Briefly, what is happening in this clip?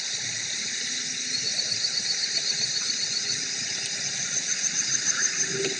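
Night-time outdoor ambience of insects: a steady high hiss with several bursts of fast, evenly pulsed chirping.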